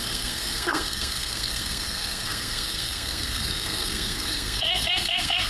桃米溪, Puli Township - Frogs chirping
Frogs chirping
Binaural recordings
Sony PCM D100+ Soundman OKM II